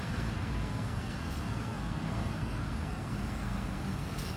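Steady low rumbling background noise, with a couple of faint ticks.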